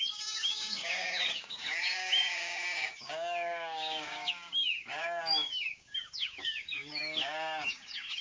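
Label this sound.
sheep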